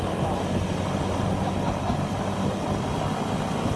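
Suzuki Raider 150 motorcycle's single-cylinder four-stroke engine running steadily while riding along, heard with heavy wind noise on a phone microphone.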